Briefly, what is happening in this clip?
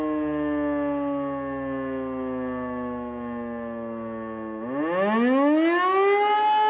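E57 electromechanical siren sounding the 'Feueralarm' test signal.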